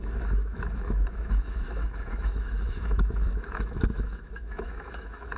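Mountain bike ride on a wet, muddy trail, heard from a camera on the bike or helmet: wind buffets the microphone over the tyres running through mud and water, with frequent sharp knocks and rattles from the bike over bumps. It grows quieter over the last second or so as the ride eases onto a smoother track.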